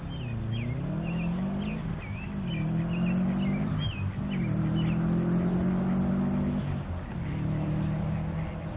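A motor engine running, its pitch dipping and rising several times as it changes speed.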